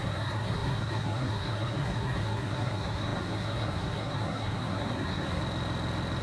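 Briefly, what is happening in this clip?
Scania P92H truck's diesel engine running steadily while the hydraulic hook arm lifts. A faint high whine climbs slowly in pitch throughout. The engine note shifts slightly a few times, each shift marked by a sharp click.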